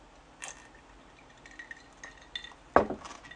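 Glass mug clinking lightly, then set down on a table with one sharp knock a little over two and a half seconds in.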